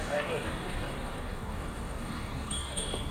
Soundscapes > Nature
Cardiff - Walking From Stone Circle To Otter Statue, Bute Park
City, fieldrecording, Cardiff, Citycentre, urban